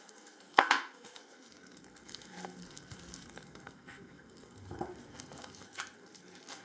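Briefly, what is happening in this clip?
Cardboard packaging and plastic wrap being handled by plastic-gloved hands, in scattered crinkling rustles.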